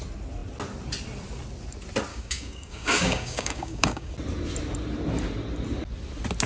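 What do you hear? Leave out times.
Light handling clatter while shopping: goods being picked off shelves and a plastic shopping basket knocking and rattling, as a scatter of small clicks and knocks over a low steady hum.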